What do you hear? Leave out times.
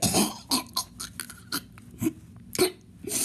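A person coughing and clearing their throat in a quick run of short, sharp bursts.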